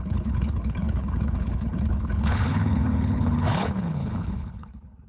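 Boat's sterndrive engine running with a steady low exhaust rumble, blipped up and back down a little past halfway and again near the end, with a brief quieter dip between the two revs.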